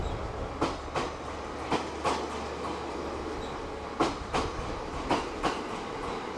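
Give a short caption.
Train Suite Shiki-shima (JR East E001 series) rolling slowly past: its wheels click sharply and irregularly over rail joints above a steady low rumble.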